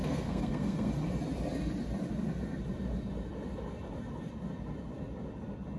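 Canadian Pacific freight train's last cars rolling past on the rails, an even rumble that slowly fades as the end of the train, an empty centerbeam flatcar, moves off through the crossing.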